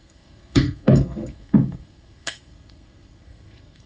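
Clicks and knocks from handling a Penn Authority 2500 spinning reel and its detached handle, with the metal reel set down on a wooden table. Two knocks come close together about a second in, then two sharper clicks, the last about midway.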